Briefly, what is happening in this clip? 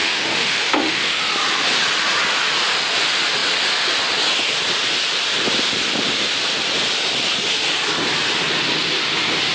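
Steady, loud hiss of a steam locomotive under way, heard from inside its cab.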